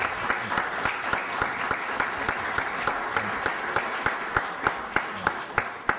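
Audience applauding, many hands clapping together, thinning out into fewer, separate claps near the end.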